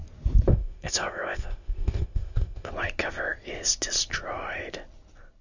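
Fingers scratching, rubbing and tapping hard and fast directly on a condenser microphone's metal grille and body at close range. It gives an uneven run of scratchy, swishing strokes with dull handling thumps from the mic itself.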